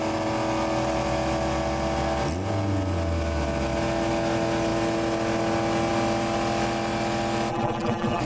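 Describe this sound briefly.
Ford Mustang LX Fox-body doing a burnout.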